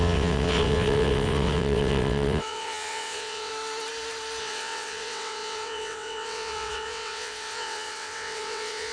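Bobcat E20 mini excavator running while it digs. A loud, low engine drone fills the first two and a half seconds, then changes abruptly to a steady, slightly wavering high whine.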